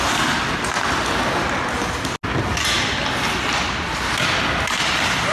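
Ice hockey rink ambience: a steady haze of skates and arena noise with several sharp clacks of puck against stick, pads or boards, and a brief dropout a little over two seconds in.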